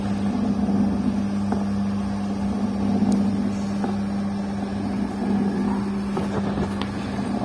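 Barrier-gate worm-gear motor with a 1:30 worm gearbox running steadily at slow speed, giving an even low hum.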